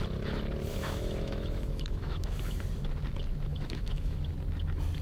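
Car engine and road noise heard inside the cabin as the car drives slowly in traffic: a steady low hum, with scattered faint light clicks.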